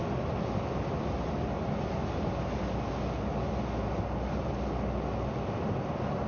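Steady in-cab drone of a Mercedes Actros lorry cruising on a wet road: low engine hum under a constant rush of tyre and spray noise.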